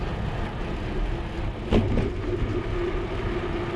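Bicycle ride on rough asphalt: a steady rolling rumble of tyres and wind on the action camera's microphone, with one sharp knock about halfway through as the bike jolts over a bump.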